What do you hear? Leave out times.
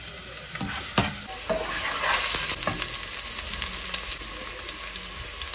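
Onions and chicken pieces sizzling in hot oil in a nonstick pot, stirred with a plastic spatula that scrapes and taps against the pot.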